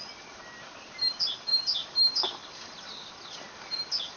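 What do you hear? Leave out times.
Small songbirds singing, with short, high repeated notes and chirps coming in several bouts.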